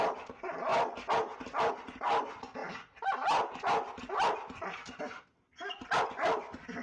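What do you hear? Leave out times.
Pit bull barking excitedly at a laser pointer's dot.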